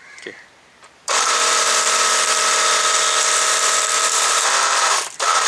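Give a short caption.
Pressure washer running, a steady motor-and-pump hum under the hiss of the water jet spraying onto a boat's outboard bracket.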